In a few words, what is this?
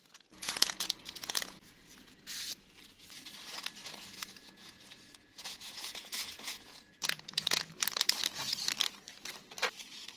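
packaging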